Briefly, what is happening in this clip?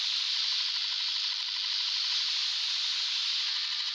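Audio output of a homemade RC-tuned regenerative long-wave receiver: a loud, steady hiss of receiver noise.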